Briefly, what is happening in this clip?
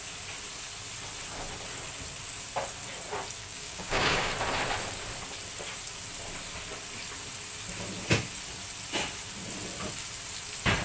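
Batter-coated small fish frying in hot oil in a frying pan.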